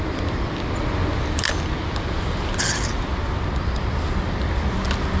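Steady low outdoor rumble, with a single sharp click about one and a half seconds in and a short hiss a second later.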